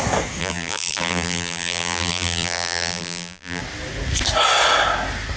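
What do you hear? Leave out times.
Handling noises: a couple of sharp knocks.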